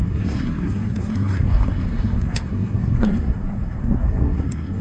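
Wind buffeting an action camera's microphone as a steady low rumble, with small waves lapping and slapping against a kayak hull in short, scattered splashes.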